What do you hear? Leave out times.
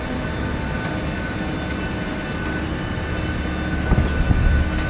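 Steady low rumble and hum of a Boeing 737-800 airliner heard from inside the passenger cabin.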